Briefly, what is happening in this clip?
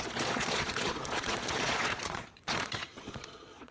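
Packaging being handled: a plastic package and a shipping mailer crinkling and rustling, with tearing as the mailer is slit open with a small safety cutter, and a few sharp knocks along the way.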